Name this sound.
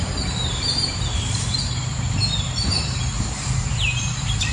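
birds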